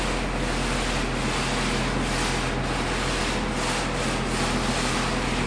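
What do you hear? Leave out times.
A straightedge scraping over wet sand-cement floor screed, over the steady drone of a running machine.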